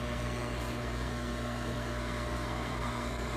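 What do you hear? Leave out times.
Kodak 4600 Carousel slide projector running with its cooling fan on: a steady hum.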